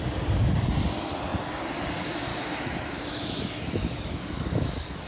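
Airliner engines running with a steady rumble and hiss, swelling louder in the low end about half a second in and again near the end.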